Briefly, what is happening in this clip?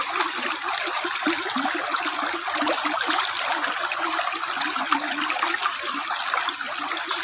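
Shallow rocky stream flowing over and between stones: a steady, even rush of running water.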